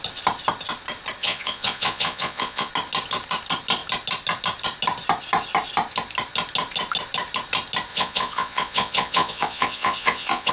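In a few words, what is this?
fork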